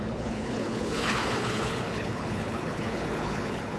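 Car ferry's engines running with a steady low rumble and hum as it gets under way from the quay. A brief rushing hiss comes in from about a half to two seconds in.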